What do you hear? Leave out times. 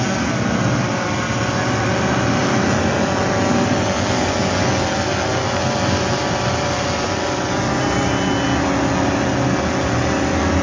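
Quadcopter drone (DJI Phantom 3 Professional) in flight, its electric motors and propellers giving a steady buzzing hum of several tones.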